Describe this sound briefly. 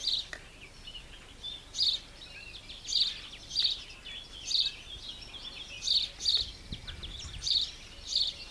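Small birds chirping in quick runs of short, high notes, over and over.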